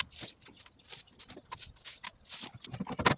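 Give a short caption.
Hedge branches and leaves being pulled and cut by hand, rustling and snapping in irregular crackles, with a few low thumps.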